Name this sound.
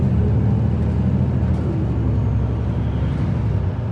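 bus engine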